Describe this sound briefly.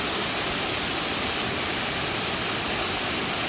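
Small waterfall pouring over a rock ledge into a creek pool: a steady, unbroken rush of water.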